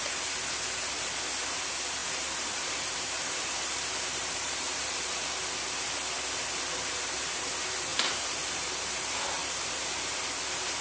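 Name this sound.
hiss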